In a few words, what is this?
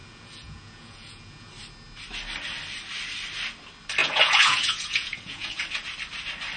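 hair scrubbing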